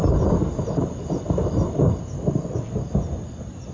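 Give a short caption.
Thunder rumbling and crackling in a storm.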